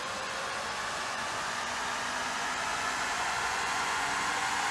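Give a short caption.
A car wheel spinning on a chassis dynamometer's rollers: a steady rush of tyre and roller noise with a faint whine that rises slowly in pitch and grows louder as speed builds.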